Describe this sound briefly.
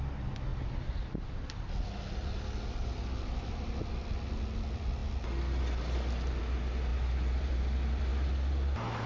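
Road traffic passing close by, heard from a moving bicycle: cars and a van going past.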